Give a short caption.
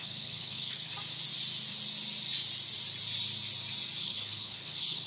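A steady, high-pitched hiss runs throughout, with a low hum beneath it that swells and fades.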